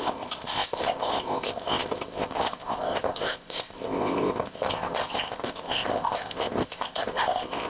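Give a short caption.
Close-miked eating of deep-fried cheese roll cutlets: bites into the crisp breadcrumb crust and chewing, a dense run of crunching and crackling clicks.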